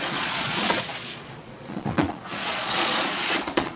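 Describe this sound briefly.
Kittens scrambling on a large cardboard box used as a ramp: claws scratching and rustling on cardboard in several long stretches, with sharp thumps and knocks as they land.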